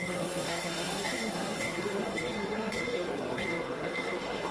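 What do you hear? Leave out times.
Diesel locomotive pulling passenger cars slowly past at close range.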